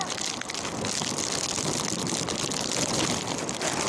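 Wind rushing over the camera microphone, growing louder about a second in, with rain on the microphone. A brief shout is heard at the very start.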